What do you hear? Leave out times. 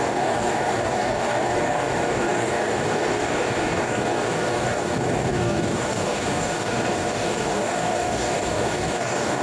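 GE H80 turboprop engine of a de Havilland Otter seaplane running steadily as the plane taxis on the water, a continuous drone with a high steady whine.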